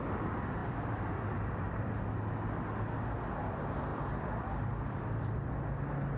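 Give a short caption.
Steady road traffic: motorcycles and cars passing on a city bridge.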